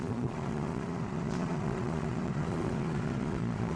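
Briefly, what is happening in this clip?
Straight-piped Nissan RB25DET turbocharged straight-six running under way, heard from inside the cabin, its note climbing and gliding with throttle.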